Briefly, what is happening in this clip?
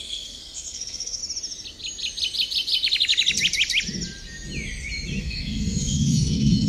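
Several birds singing and chirping in woodland.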